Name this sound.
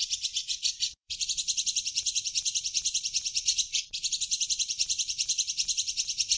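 bulbul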